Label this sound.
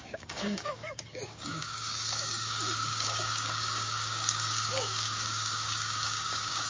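water spray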